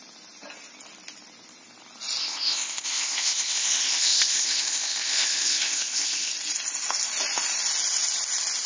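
Oil sizzling in a steel frying pan as stuffed eggplants shallow-fry. It is faint at first, then suddenly much louder from about a quarter of the way in, with a few light taps of a metal spatula against the pan.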